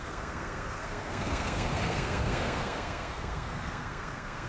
Platanias, Crete, sea at the marina
mics pointing to the sea
Platanias, Greece, 26 April 2019